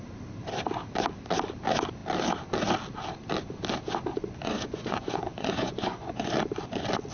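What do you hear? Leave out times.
Kitchen knife chopping an onion on a wooden cutting board.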